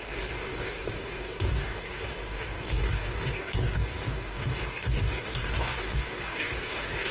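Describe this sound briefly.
Beef and onions sizzling in oil in an aluminium pressure-cooker pot while being stir-fried at the browning (bhuna) stage, with a plastic spatula scraping and clicking against the pot.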